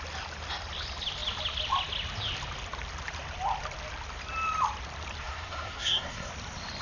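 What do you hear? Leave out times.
River water flowing and trickling steadily, with birds calling over it.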